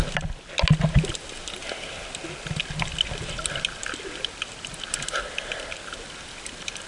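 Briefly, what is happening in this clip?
Underwater sound heard through a GoPro's waterproof housing.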